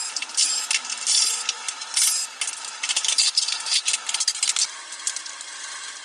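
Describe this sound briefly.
Quick, irregular clicking and clattering of plastic housing parts, screws and screwdrivers as a Hoover FloorMate SpinScrub hard-floor cleaner is pried and pulled apart.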